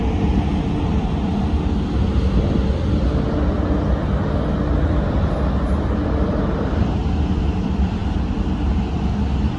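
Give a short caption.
Steady low rumble on the open deck of the GNV Excellent ferry: the ship's engines running, with wind on the microphone. A faint hum comes and goes through it.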